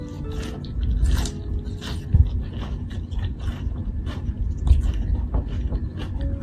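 A person chewing a mouthful of raw salad with broccoli slaw, with soft crunches a few times a second.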